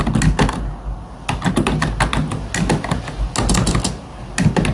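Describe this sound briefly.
Laptop keyboard being typed on: quick runs of key clicks with a few short pauses between words.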